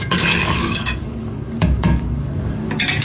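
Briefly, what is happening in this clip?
A steel ladle stirring gravy in an earthenware pot, scraping against the clay.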